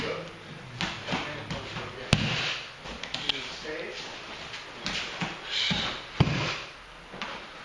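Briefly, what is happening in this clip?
Aikido breakfalls on a padded tatami mat.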